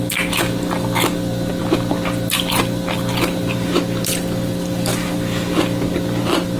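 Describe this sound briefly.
Close-up mouth sounds of a person biting and chewing crisp lettuce leaves and a toasted sandwich: irregular crunches throughout, over a steady low hum.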